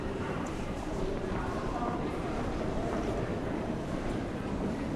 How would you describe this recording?
Shopping mall during sound walk